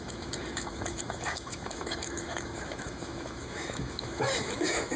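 Domestic cat lapping thick ranch dressing from a bowl: faint, irregular wet clicks of its tongue, with two louder short noises near the end.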